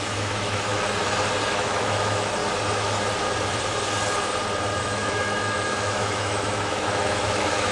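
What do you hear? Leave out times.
Aerospatiale AS332L1 Super Puma helicopter running on the ground with its rotors turning: a steady high turbine whine from its twin Turbomeca Makila turboshafts over a pulsing low rotor beat.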